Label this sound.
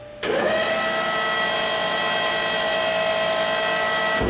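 electric motor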